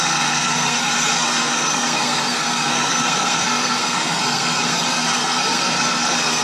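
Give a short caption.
Electric heat gun running steadily, its fan blowing hot air with a low motor hum, heating a metal barb fitting so nylon fuel line can be pressed onto it.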